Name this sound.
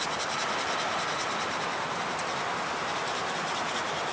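wind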